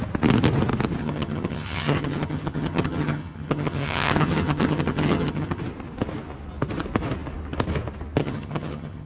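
Aerial fireworks display: a rapid string of bangs and crackling reports, swelling into louder dense volleys in the first half and thinning out toward the end.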